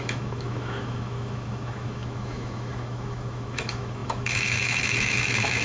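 A click as the autotuner's tune button is pressed, a couple of clicks a few seconds later, then, about four and a half seconds in, the LDG Z-817 autotuner's relays suddenly start chattering rapidly and without a break as the radio transmits into it and the tuner searches for a match.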